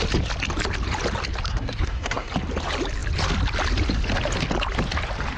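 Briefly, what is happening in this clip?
Water splashing and rushing against the bow of a moving kayak, with wind rumbling on the microphone.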